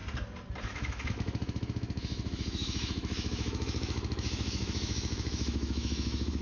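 Yamaha WR155R single-cylinder engine idling through an aftermarket valved slip-on silencer, an even pulse that settles in about a second in. The exhaust valve is in its closed, silent position.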